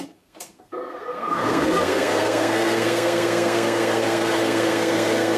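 Mountfield MC 380 LI cordless lawnmower starting up. Two clicks from the handle controls are followed about a second in by its electric motor and blade spinning up to a steady whir, which then runs at full speed.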